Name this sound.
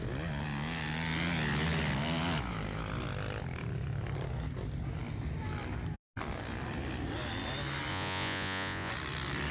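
motorcycle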